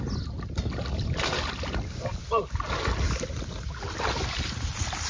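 Water splashing and grass rustling as a hooked rohu is hauled in and carried up out of a river, with wind buffeting the microphone and a sharp knock a little under one and a half seconds in.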